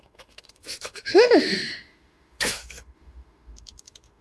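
A short vocal cry about one and a half seconds in, its pitch rising and then falling over a breathy hiss. A brief sharp noise burst follows about a second later.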